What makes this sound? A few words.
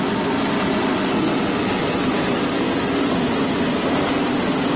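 rivet gun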